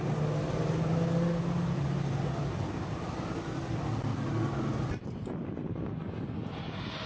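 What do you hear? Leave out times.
Jet engines of a large air tanker flying low overhead on a retardant drop: a steady loud rumble that swells as it passes.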